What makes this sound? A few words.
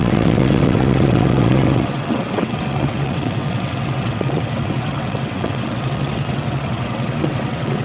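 car exhaust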